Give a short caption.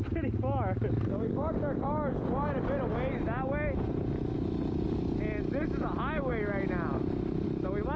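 Pit bike's small single-cylinder four-stroke engine running under way, its pitch rising and falling over and over as the throttle opens and closes, with another pit bike riding ahead.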